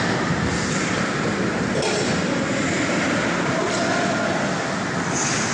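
Ice hockey rink during play: a steady wash of noise with skates scraping on the ice, and a single sharp clack about one and a half seconds in.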